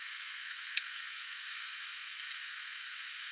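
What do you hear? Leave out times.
Dark-eyed juncos pecking at seed among gravel.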